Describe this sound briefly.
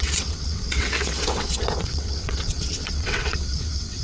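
Steady, pulsing chirping of insects, with scattered light clicks and short rustles over it.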